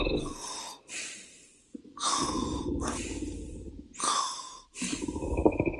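Slow, heavy breathing of sleeping creatures, about four breaths in all, each with an airy hiss and a low rumble like a soft snore.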